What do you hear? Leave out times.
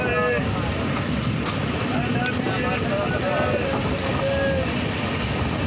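Passenger train running, heard from an open coach door: a steady rumble of wheels on the track mixed with wind on the microphone, with voices chattering faintly underneath.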